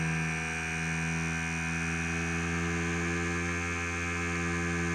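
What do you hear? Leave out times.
Electric motor and propeller of a HobbyZone Super Cub RC plane in flight, heard through its onboard camera.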